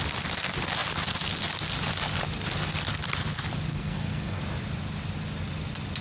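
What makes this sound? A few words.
leaf litter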